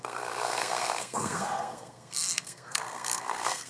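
A drill bit being tightened into a power drill's chuck by hand: a rough rasp for about a second, then softer scraping of the chuck sleeve and a few handling clicks.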